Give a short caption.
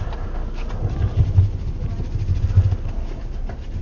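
Hands scrubbing shampoo lather into a wet dog's legs in a bathtub. Scattered light clicks and knocks run through it.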